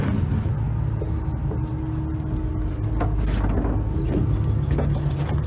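Car running and moving off: a steady low engine and road hum, with a few scattered light clicks and knocks.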